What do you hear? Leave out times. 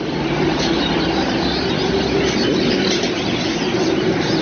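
Roadside outdoor background.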